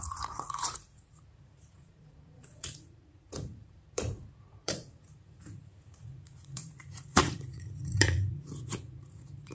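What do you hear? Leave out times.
Slime being squeezed and pressed by hand, with sticky clicks and pops and crackly stretches where it is worked into foam-bead slime.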